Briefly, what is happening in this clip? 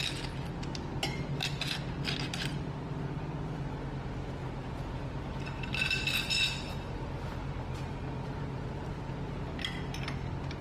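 Metal engine parts clinking and rattling as they are handled and set down, in a few short bursts.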